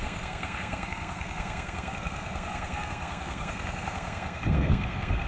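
Small single-cylinder diesel engine running steadily at a fast, even beat while driving an irrigation water pump, with water gushing from the outlet pipe into a concrete tank. The sound gets briefly louder about four and a half seconds in.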